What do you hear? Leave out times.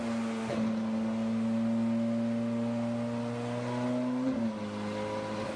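Ferrari 458 Spider's 4.5-litre flat-plane V8, through an Akrapovic exhaust, running on a roller dyno.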